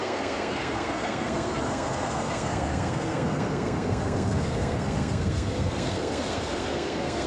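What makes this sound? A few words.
jet airliner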